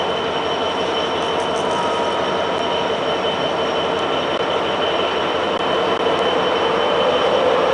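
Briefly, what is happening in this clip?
Steady rail noise with a constant hum, slowly growing louder as an East Coast InterCity 225 electric express approaches the station platform.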